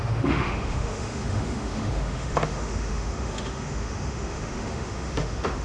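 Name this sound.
kitchen utensils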